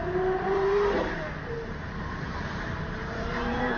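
Sports car engines revving in a slow-moving pack, heard from inside a car. The engine pitch climbs and breaks off a little over a second in, then climbs again toward the end, over a steady low engine rumble.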